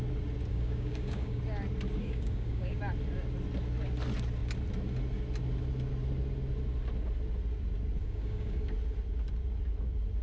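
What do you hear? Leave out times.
Lifted Chevy square-body 4x4's swapped 6.0 LS V8 running steadily, a low rumble.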